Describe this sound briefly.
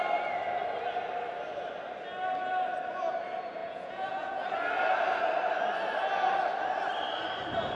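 Indistinct voices calling out in a large, echoing sports hall during a wrestling bout, with no clear words.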